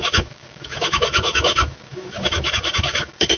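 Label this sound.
metal scraping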